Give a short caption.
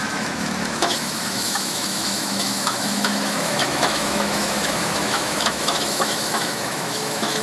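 Noodles, bean sprouts and chives frying in oil in a wide, shallow steel wok, sizzling steadily. A metal spatula scrapes and clicks against the pan as they are stirred.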